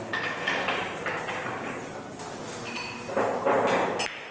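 One sharp click of a pool shot near the end, the cue striking the cue ball and the balls knocking together on the table, over steady room noise.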